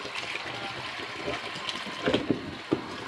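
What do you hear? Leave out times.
Kitchen tap running steadily into a stainless steel sink, splashing into a green plastic bowl full of soapy water while a hand scrubs the bowl.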